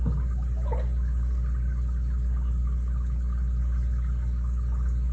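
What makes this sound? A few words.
lock pick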